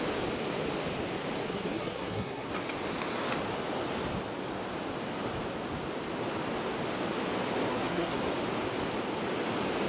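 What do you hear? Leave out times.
Mountain creek rushing steadily over a small rocky cascade.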